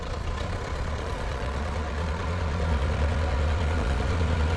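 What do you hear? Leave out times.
JCB 3CX backhoe loader's diesel engine working as the front bucket pushes soil.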